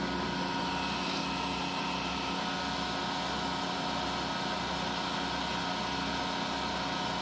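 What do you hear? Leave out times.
Vertical lathe running steadily while its tool cuts a groove in a large metal ring. A constant machine hum holds several fixed tones over a regular low throb.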